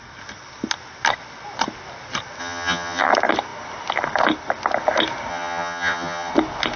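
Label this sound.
handling noise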